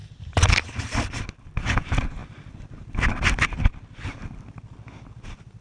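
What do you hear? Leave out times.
Action camera being handled: scattered clicks and knocks on its housing.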